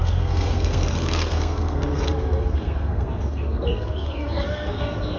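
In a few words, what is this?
bee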